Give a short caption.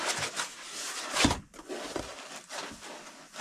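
Resin-printer build plate being pulled out of its white polystyrene foam packing: foam rubbing and scraping against the plate in several bursts.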